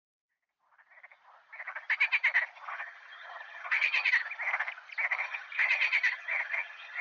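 Frogs croaking in a chorus. After about a second and a half of silence, calls come in as rapid pulsed croaks. A loud burst of fast pulses comes roughly every two seconds over quieter calling.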